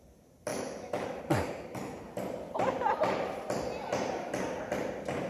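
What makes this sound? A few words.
hammering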